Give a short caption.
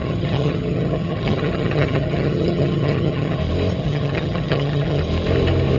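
Engine of a small off-road vehicle running as it drives over rough grass, its pitch holding steady for stretches and sliding up and down with the throttle, over a steady rattle of the ride.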